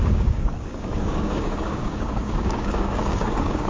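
Wind rushing over an action camera's microphone as a mountain bike rolls fast down a dry dirt trail. Tyre noise on loose dirt runs underneath, with a few sharp clicks and rattles from the bike.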